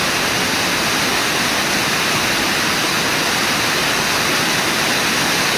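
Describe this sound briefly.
Steady rush of the fast-flowing Brooks River, an even, unbroken wash of water noise.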